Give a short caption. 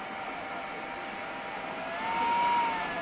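Food processor motor running at full speed, its blade chopping minced meat and parsley into a smooth kofta mixture.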